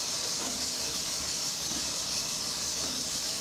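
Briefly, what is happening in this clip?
Steady loud hiss and machinery noise of a steamship's engine and boiler room, with the steam plant running.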